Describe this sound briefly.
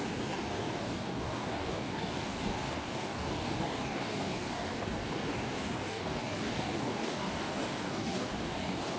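Steady rushing noise of a muddy flash flood, a grey torrent of water laden with sand and rock, surging down a channel.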